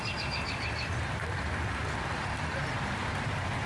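A bird's rapid trill of short high chirps for about the first second, faint over a low steady rumble, with a few faint clicks later on.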